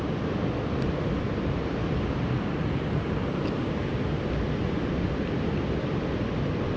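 River rapids rushing, a steady, even noise of fast-flowing water.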